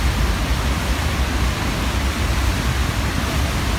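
Wind buffeting the microphone over the rushing, churning water of a ferry's wake. It is a steady, loud hiss with a heavy, uneven low rumble.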